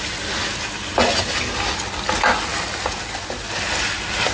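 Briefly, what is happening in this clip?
A spatula stirring thick duck curry in a metal pot on the stove, the masala sizzling softly. There are a few sharp knocks of the spatula against the pot.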